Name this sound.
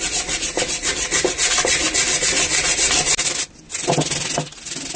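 sandpaper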